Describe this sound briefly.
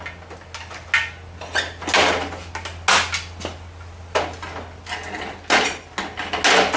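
Wiring and circuit boards being pulled and cut off a CRT television's picture tube: irregular clicks, snaps and rattles of wire and plastic chassis.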